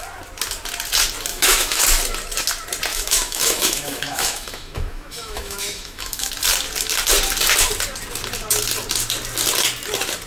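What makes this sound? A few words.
foil wrapper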